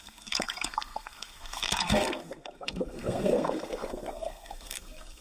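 Pool water splashing and sloshing at the surface, with a loud splash about one and a half seconds in, then muffled underwater gurgling and bubbling as the microphone goes under the water.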